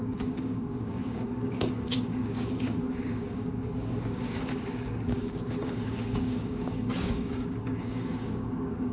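Steady low hum of the vessel's machinery and ventilation in a small cabin, with a few sharp clicks and rustles as a life jacket is unbuckled and taken off, the clearest click about one and a half seconds in.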